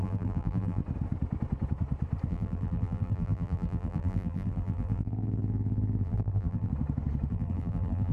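Yamaha XT 660Z Ténéré's single-cylinder engine running while riding, a steady fast run of even pulses with a low rumble.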